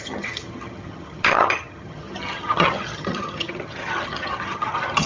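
Metal spoon and lids clanking against stainless steel cooking pots, with a sharp clank about one and a half seconds in, a lighter one near three seconds and another near the end, and soft scraping in between.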